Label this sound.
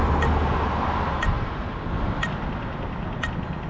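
crossing signal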